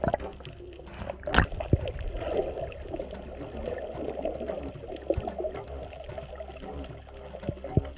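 Underwater sound on a coral reef as picked up through a camera housing: muffled water movement and gurgling, with scattered sharp clicks and knocks, the loudest about a second in.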